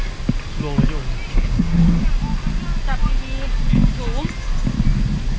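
Footsteps going down a steep flight of concrete steps, an uneven run of shoe knocks, with people talking in the background.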